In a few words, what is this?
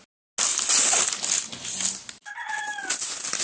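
plastic bag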